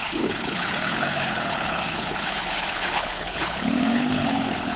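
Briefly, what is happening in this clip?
John Deere 5310's three-cylinder diesel engine working a cage-wheeled tractor through wet paddy mud.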